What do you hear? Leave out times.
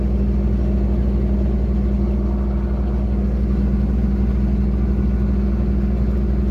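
A fishing trawler's diesel engine running with a steady low drone and an unchanging hum.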